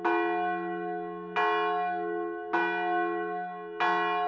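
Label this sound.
bell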